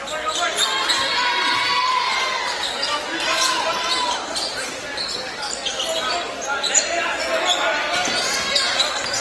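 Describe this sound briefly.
Live sound of a basketball game in a gymnasium: a basketball being dribbled on the hardwood, with players' and spectators' voices carrying and echoing around the hall.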